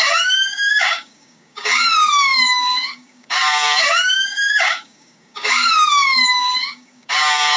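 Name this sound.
orca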